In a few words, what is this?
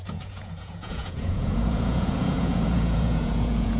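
truck engine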